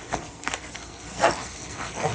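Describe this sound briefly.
Plastic bags and a plastic food container crinkling, rustling and knocking as they are packed into an insulated lunch bag, in irregular bursts with scattered sharp clicks.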